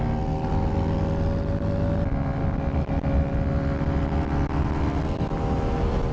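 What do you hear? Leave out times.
Yamaha YZF-R125's 125 cc single-cylinder four-stroke engine pulling hard under acceleration.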